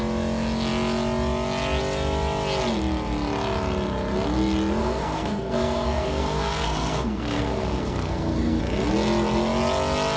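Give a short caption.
Pickup truck engine revving hard in a burnout, rear tyres spinning on a water-wetted pad.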